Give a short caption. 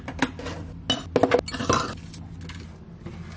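Dishes, glassware and cutlery clinking and clattering in a kitchen as breakfast is put together: a run of sharp separate clinks and knocks, two busy clusters with a short lull between.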